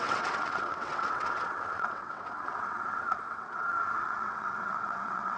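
Onboard sound of a Honda VFR800 V-TEC's V4 engine under way, mixed with wind rush over the bike-mounted camera. The sound drops off in the middle and picks up again about three and a half seconds in.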